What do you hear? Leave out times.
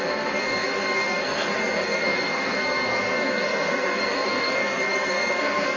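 Forge running: a steady rushing noise with a thin, high, steady whine over it.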